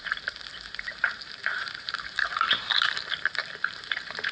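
Sizzling and crackling of food frying on a griddle: scattered pops over a soft hiss, busiest about two to three seconds in.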